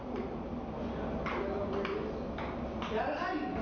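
Table tennis rally: the celluloid ball clicks sharply off the paddles and the table several times at uneven intervals, over a steady background hum. A voice can be heard briefly near the end.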